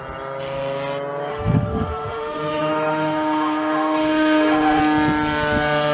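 Electric ducted fans of a scale RC Airbus A380 whining in flight, a steady whine of several stacked tones that grows louder about two and a half seconds in as the model comes closer. A brief low rumble of wind on the microphone comes about one and a half seconds in.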